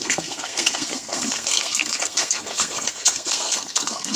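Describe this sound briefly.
White pigs feeding and rooting in a pen, with many short chewing, clicking and snuffling sounds.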